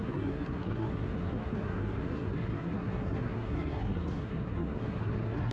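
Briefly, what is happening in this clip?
Steady low rumble of wind and moving river water around a fishing boat.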